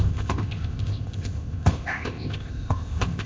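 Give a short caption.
Badminton rally: a shuttlecock struck back and forth by rackets, a series of sharp pops.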